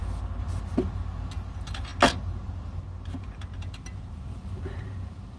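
Light clicks and knocks of parts being handled, with one sharper click about two seconds in, over a low steady rumble that slowly fades.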